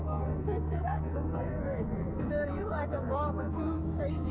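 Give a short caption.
Coast Guard boat under way.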